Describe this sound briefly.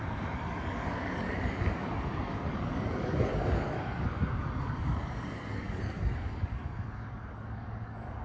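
Road traffic passing over a bridge deck.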